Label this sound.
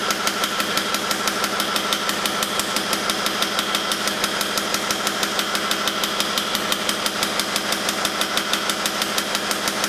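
power hammer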